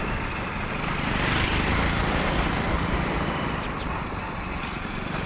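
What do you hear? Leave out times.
A small two-wheeler engine running as it rides along, under a heavy low rumble of wind on the microphone.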